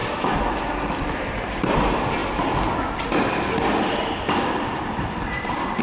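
Tennis rally: sharp pocks of a tennis ball struck by rackets and bouncing on the court, about one every second or so, echoing in an indoor tennis hall.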